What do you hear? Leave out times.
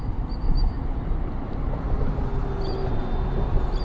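Wind buffeting the microphone: a steady low rumble.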